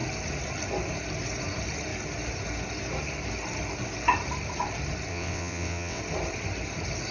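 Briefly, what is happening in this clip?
Egg-battered chicken feet deep-frying in hot oil in a pan, with a steady sizzle as they cook toward golden and crispy.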